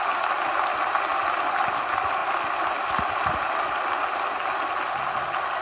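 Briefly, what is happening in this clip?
Ice hockey arena crowd: many voices blend into a steady din.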